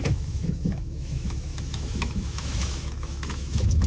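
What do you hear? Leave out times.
Cab noise of a Honda Ridgeline pickup driving slowly over a rough, muddy, snowy trail: a steady low rumble of engine and tyres with scattered knocks and rattles.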